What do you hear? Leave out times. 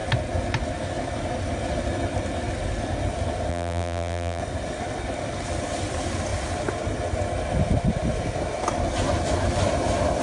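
High-power Eastman Outdoors Kahuna propane wok burner running steadily under a carbon steel wok.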